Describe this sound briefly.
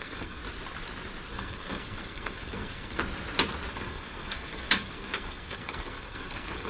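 Steady rain falling, with a few louder single drops striking a surface.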